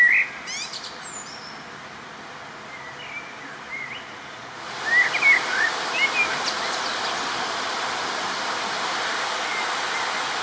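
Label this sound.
songbird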